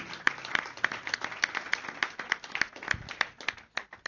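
A small crowd applauding, a dense patter of hand claps that thins out near the end.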